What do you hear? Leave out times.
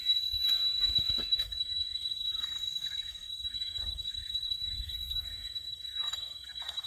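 Tropical forest insects droning on one steady high pitch.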